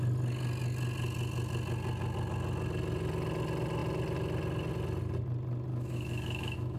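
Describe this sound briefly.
A few light knocks.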